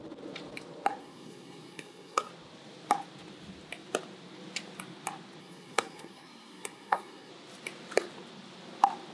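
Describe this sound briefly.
Pickleball dink rally: composite paddles tapping a plastic pickleball back and forth, each soft hit answered by the ball's bounce on the hard court.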